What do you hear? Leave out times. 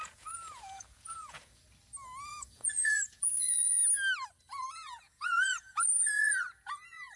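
Puppies whimpering and crying: many short, high whines that rise and fall in pitch, coming in bursts.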